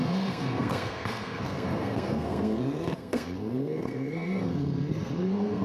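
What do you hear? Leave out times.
Subaru Impreza rally car's flat-four engine revving hard on a gravel stage, its pitch climbing and dropping again and again through gear changes as it approaches and goes by, with sharp cracks now and then.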